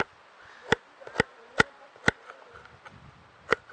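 Kitchen knife cutting an onion on a cutting board: six sharp knocks of the blade striking the board, unevenly spaced, with a pause of over a second before the last.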